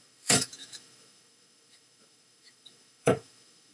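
Two Loxley Steve Hine steel-tip darts landing in a dartboard, one about half a second in and the next about three seconds later. Each is a sharp thud; the first, louder one is followed by a short rattle.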